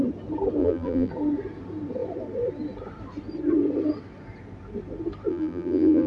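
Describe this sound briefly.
Domestic pigeons cooing: low, warbling coos repeated on and off.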